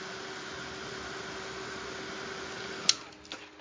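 Ranger Heat It craft heat tool blowing steadily with a faint hum while drying fresh acrylic paint. It stops with a click about three seconds in.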